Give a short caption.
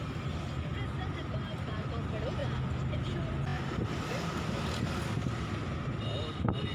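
Road traffic and a moving vehicle's steady rumble.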